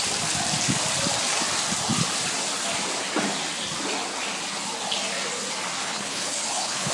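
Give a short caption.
Water fountain splashing steadily, a continuous hiss of falling water.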